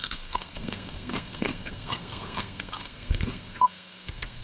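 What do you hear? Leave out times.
Irregular clicks, knocks and rustles of hands working the knobs and switches of a studio mixing console.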